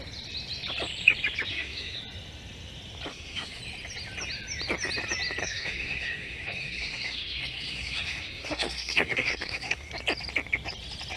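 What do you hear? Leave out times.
Several songbirds singing and calling in the surrounding woodland.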